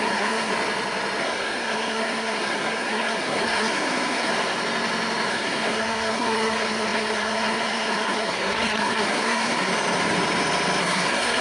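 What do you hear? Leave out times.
Front-loading garbage truck: a heavy metal bang as the emptied steel dumpster is set down.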